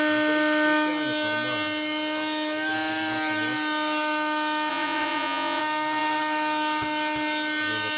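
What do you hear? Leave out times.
Heyner Cyclonic Power PRO 12 V, 138 W car vacuum cleaner switched on and running steadily, a high motor whine over rushing air, powered from a computer ATX power supply.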